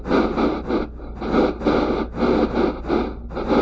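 Speech-shaped noise, a hiss with the long-term spectrum of speech, played back with its loudness following the intensity contour of a string of SPIN sentences. It swells and drops in uneven, syllable-like bursts several times a second, with no voice or pitch in it.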